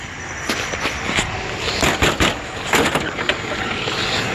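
A few sharp clunks and knocks from handling the broken-down pickup truck, one right at the start, a quick cluster about two seconds in and another a second later, over a steady low rumble.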